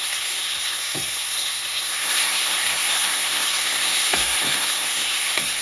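Finely chopped onion sizzling in hot oil in a metal kadhai while a metal slotted spoon stirs it, knocking and scraping against the pan a few times. The sizzle grows louder about one and a half seconds in.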